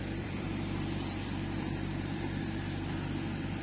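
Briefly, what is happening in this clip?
Heavy diesel engine idling steadily.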